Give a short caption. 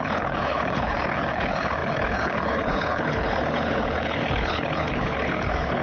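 Chain-arm stone-cutting machine (quarry chain saw) running steadily as its cutting chain works into the rock.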